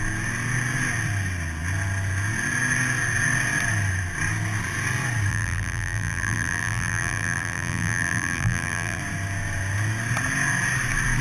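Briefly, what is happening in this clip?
Snowmobile engine running under the rider, its pitch rising and falling as the throttle is worked through deep powder.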